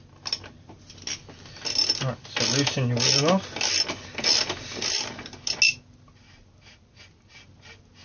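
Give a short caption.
Socket ratchet clicking and metal tools clinking as the chain adjuster bolts on a motorcycle swingarm are loosened.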